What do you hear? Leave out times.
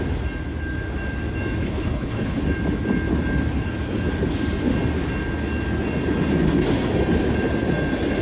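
Freight cars of a long mixed freight train rolling steadily past: a continuous low rumble of steel wheels on rail, with rapid clatter as the wheels cross the rail joints.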